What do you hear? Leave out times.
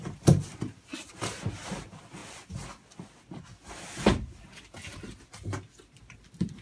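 Cardboard boxes scraping and knocking as an inner box is tugged out of a tight-fitting outer shipping box.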